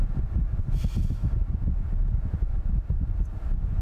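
Car running, heard from inside the cabin as a loud, low, steady rumble.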